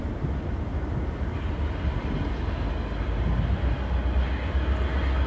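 Steady low rumble with a faint hiss above it.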